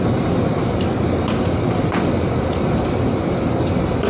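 Boxing-glove punches slapping against an opponent's raised gloves: several short, sharp smacks a second or so apart, the last after a pause of about two seconds.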